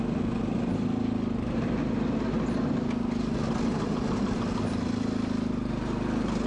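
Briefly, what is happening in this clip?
Sears Suburban SS12 garden tractor's engine running at a steady speed.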